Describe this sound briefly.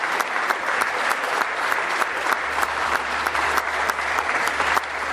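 A chamber full of legislators clapping.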